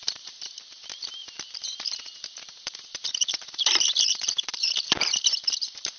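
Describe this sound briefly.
Ratcheting torque wrench working the cylinder-head stud nuts of a small-block Ford 408, making fast runs of light metallic clicks with a few louder knocks between them. The sound comes from torquing the head down in steps.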